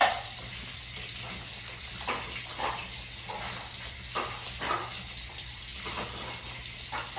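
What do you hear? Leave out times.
Water running from a bathroom faucet into the sink while hands are rubbed and rinsed in the stream, with scattered splashes.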